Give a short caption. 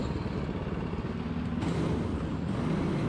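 Go-kart engines of a twin-engine ProKart running steadily.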